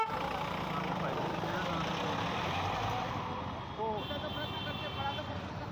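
A vehicle horn gives one short, loud toot about a third of half a second in, over steady traffic and engine noise on the street.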